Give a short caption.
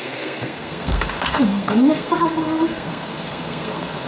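Water running steadily from a bathroom tap, an even rushing hiss.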